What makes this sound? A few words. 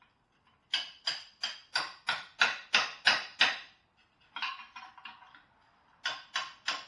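hammer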